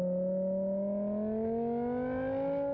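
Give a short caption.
BMW E60 M5's S85 V10 running through a custom exhaust with the muffler deleted, on the move. Its pitch climbs slowly under throttle and drops sharply several times.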